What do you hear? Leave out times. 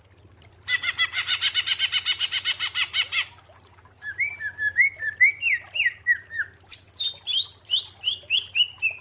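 Male greater green leafbird (cucak ijo) singing.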